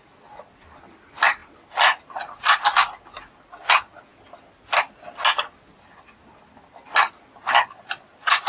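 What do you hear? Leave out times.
Hand-cranked wooden automaton's mechanism clacking as the crank is turned.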